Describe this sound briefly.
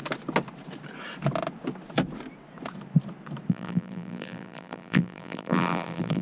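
Acura TL centre console plastic trim panels being pressed into place: a run of sharp clicks and snaps as the retaining clips seat, with short stretches of plastic scraping and rubbing.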